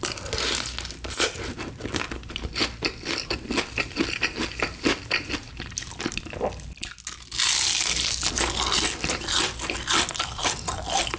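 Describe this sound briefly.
Close-miked crunching and chewing of honey-glazed fried chicken, crisp bites into the coated skin.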